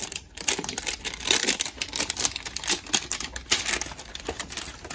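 Clear plastic shrink wrap crinkling and tearing as it is picked open and peeled off a trading-card hanger box, a run of quick, irregular crackles.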